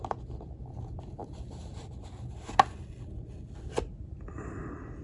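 Light handling noises from a collector toy-car box being opened and held: a few soft clicks and taps, a sharp click about two and a half seconds in, another about a second later, and a brief rustle near the end.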